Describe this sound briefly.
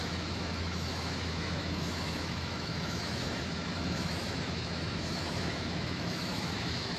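Toilet paper and kitchen towel converting machinery running.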